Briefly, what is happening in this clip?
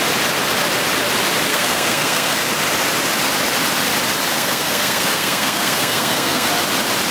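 Floodwater from a limestone cave spring in spate after heavy rain, gushing out of the cave mouth and rushing over rocks down a steep stream bed: a steady, unbroken rush of white water.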